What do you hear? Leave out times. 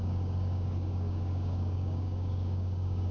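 Single-engine light aircraft's piston engine and propeller droning steadily, heard from inside the cockpit.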